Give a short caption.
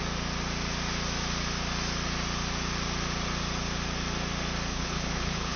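Gas-engine pressure washer running steadily under load, with the spray from its wand hissing against a garage door.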